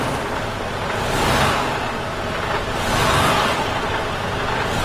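Mercedes Actros 1845 truck's straight-six diesel engine running and revved about three times from the accelerator pedal, each rev swelling up and falling back.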